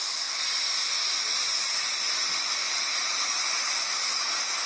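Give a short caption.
Steam locomotive letting off steam in a loud, continuous hiss that holds steady without a break.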